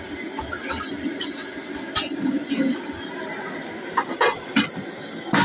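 Metal lids being set onto an aluminium cooking pot: a few light taps, then two sharp metal-on-metal clanks near the end, over a steady background hiss.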